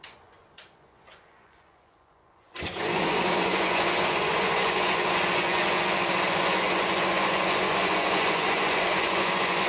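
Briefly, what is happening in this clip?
Kawasaki F5 Big Horn 350's single-cylinder two-stroke engine: a few clunks.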